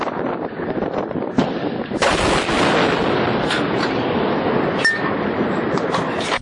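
A large explosion's blast recorded on a handheld camera mic, with sharp cracks over wind buffeting the microphone, then a louder, rough roar setting in about two seconds in. The sound cuts off suddenly near the end.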